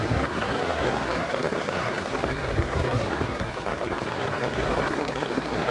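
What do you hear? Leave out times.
Steady heavy rain falling on the pond water and wet grass.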